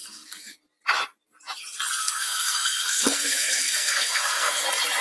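Tap water running steadily into a metal pot of rice in a sink as the rice is rinsed, starting about one and a half seconds in after a short click, with one knock of the pot about a second later.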